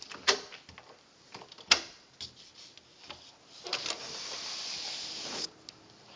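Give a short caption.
A window sliding open.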